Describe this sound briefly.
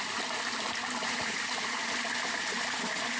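Shallow rocky brook running and trickling over stones: a steady babble of flowing water.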